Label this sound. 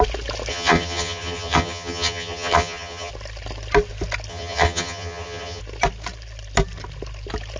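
knocking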